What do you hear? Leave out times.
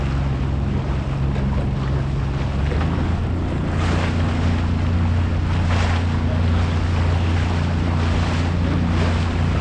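A small motorboat's engine runs under way.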